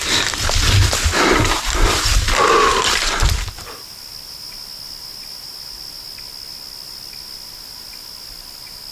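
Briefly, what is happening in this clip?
Heavy, laboured breathing of a man carrying a loaded pack up a portage trail, with rustling and knocking from his gear and steps.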